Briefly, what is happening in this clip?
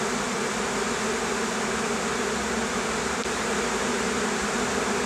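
Honeybee swarm buzzing steadily as it moves into a wooden box, with many bees fanning their wings at the entrance to call in the rest of the swarm.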